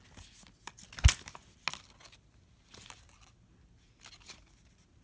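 Plastic wrappers and paper checklist leaflets crinkling as they are handled, with scattered clicks; the loudest is a sharp click a little over a second in.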